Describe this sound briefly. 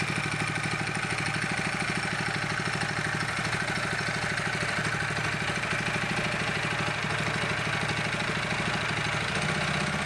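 Small single-cylinder engine running on a test stand, driving a MAX-TORQUE torque converter belt drive.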